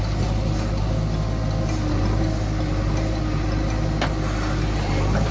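JCB backhoe loader's diesel engine running steadily while the backhoe digs sand and dumps it into a trolley, with one sharp knock about three and a half seconds in.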